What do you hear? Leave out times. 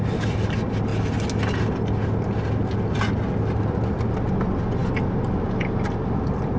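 Aluminium foil wrapper crinkling and a burrito being bitten and chewed.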